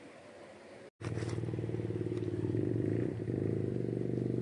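A steady engine drone at an unchanging low pitch starts after a brief dropout about a second in.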